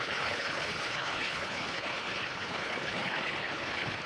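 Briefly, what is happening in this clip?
Steady rush of wind noise on the microphone of a moving motorcycle, with engine and road noise underneath. One sharp click comes late on.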